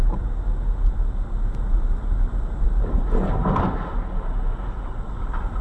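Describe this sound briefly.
A brief near-silent gap.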